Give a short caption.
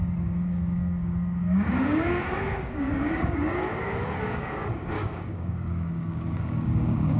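Drag car's engine running steadily at the line.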